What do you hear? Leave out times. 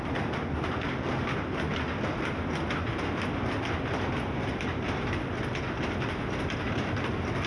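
Shuttle powerlooms weaving, a dense, steady mechanical clatter of many rapid knocks from the shuttles and beating reeds.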